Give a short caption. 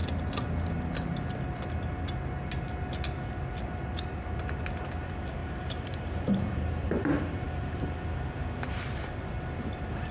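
Ratchet with an extension clicking in light, irregular ticks as the rocker shaft bolts are run down.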